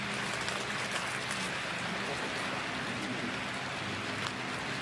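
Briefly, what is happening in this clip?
HO/OO scale model hopper wagons rolling past close by on model track: a steady rolling rattle of many small wheels on rail, with a faint low hum underneath.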